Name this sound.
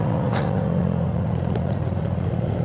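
scooter engine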